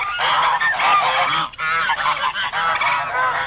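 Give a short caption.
Geese honking.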